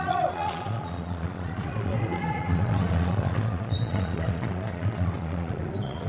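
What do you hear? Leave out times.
Basketball bouncing on a hardwood gym floor during play, with indistinct shouts from players and onlookers, echoing in a large gymnasium.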